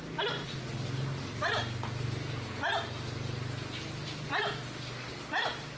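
Shiba Inu barking: about five short, sharp barks a second or so apart, each falling in pitch, over a steady low hum.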